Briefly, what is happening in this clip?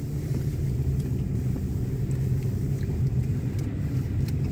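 Inside a car driving slowly: a steady low rumble of engine and road noise, with a faint engine note that rises and falls a little as the car speeds up and slows.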